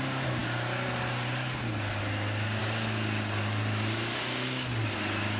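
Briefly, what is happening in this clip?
Land Rover engine running hard as the four-by-four drives through a stream, its revs stepping up and falling back several times, with water churning and splashing around the wheels.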